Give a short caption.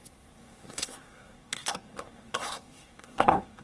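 Irregular metal clinks, taps and short scrapes as a steel rod and the sheared oil-slinger counterweight are worked against the rotor and casing inside an opened refrigeration compressor's motor end.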